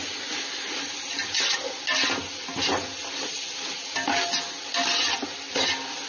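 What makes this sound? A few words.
frying food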